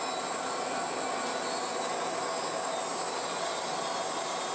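Bandsaw blade cutting through a thick forged aluminum part, trimming off the forging flash. It makes a loud, steady whine over a hiss that holds an even pace throughout.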